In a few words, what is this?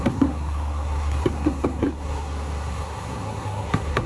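panel knocking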